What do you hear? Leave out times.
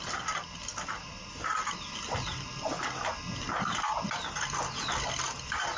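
Homemade pump drill being pumped by its wooden crossbar, the spindle spinning back and forth as the bit drills into a rusty metal sheet.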